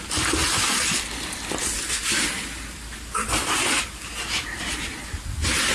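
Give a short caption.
Hands handling packing material in a cardboard box.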